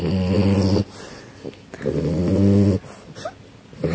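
French bulldog snoring in its sleep: two low, steady snores of about a second each, about two seconds apart. This kind of snoring is typical of the breed's short, flat-faced airway.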